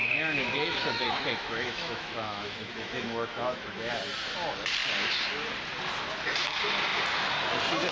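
A referee's whistle blows once for about a second, then players and spectators shout and call out over each other in an ice rink. A few sharp cracks of sticks and puck come about halfway through.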